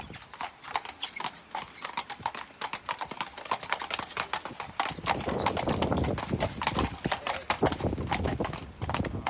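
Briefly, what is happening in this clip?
Hooves of the horses pulling a horse-drawn hearse, clip-clopping in a steady walking rhythm on a paved road.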